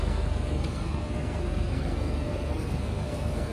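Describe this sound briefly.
Steady road traffic on a wet city street, cars and buses passing, with a heavy low rumble.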